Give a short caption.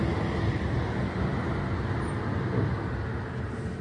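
Car driving, heard from inside the cabin.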